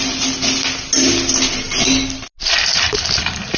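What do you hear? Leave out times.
Metal spatula stirring and scraping pampudi through hot oil in a kadai, over the steady sizzle of deep-frying, in repeated strokes.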